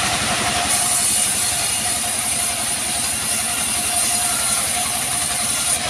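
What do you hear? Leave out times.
Vertical bandsaw mill running, its band blade sawing through a log as it is fed through to cut planks, with a steady whine throughout.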